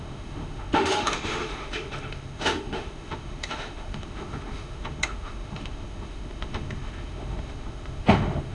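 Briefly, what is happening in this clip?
Scattered light clicks and taps as a thin metal tool pushes rope packing into the steel packing bore of a hot tapping machine.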